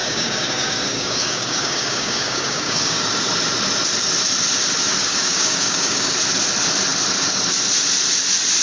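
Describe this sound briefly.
John Deere 2056 combine harvester running while its unloading auger pours shelled corn into a grain trailer: steady, loud machine noise with kernels streaming onto the load.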